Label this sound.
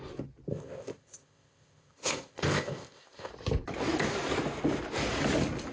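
toy motor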